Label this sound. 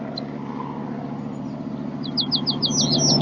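bird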